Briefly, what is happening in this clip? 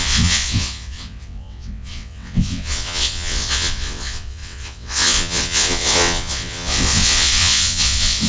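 Foil wrappers of 2020 Panini Certified football hobby packs being torn open and handled: irregular crinkling and rustling with a few sharp ticks, over a low steady hum.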